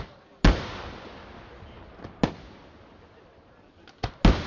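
Aerial firework shells bursting: about six sharp bangs, the loudest about half a second in and again near the end, each followed by a long rolling echo.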